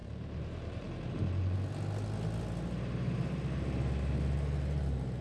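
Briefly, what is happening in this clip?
Mercedes-Benz LO 814 minibus's diesel engine heard from the driver's seat as the bus pulls away.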